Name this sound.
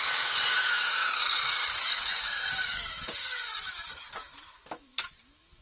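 power saw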